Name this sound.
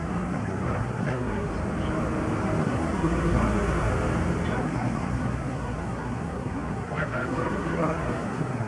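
background noise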